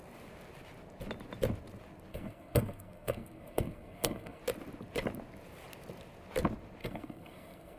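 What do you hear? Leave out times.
A knife stabbed again and again into a whole raw chicken on a wooden cutting board.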